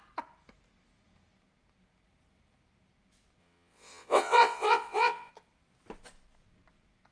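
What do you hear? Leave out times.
A man laughing in two bouts.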